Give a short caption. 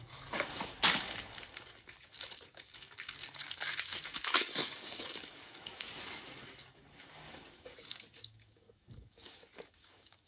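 A clear plastic packaging bag crinkling and tearing as gloved hands unwrap a small plastic gadget, with irregular crackles and a few sharp snaps.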